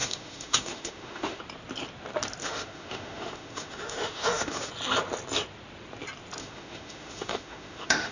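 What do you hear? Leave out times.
Close-miked eating sounds: irregular crunching bites and chewing of a crispy fried dumpling and noodles, with mouth clicks between bites.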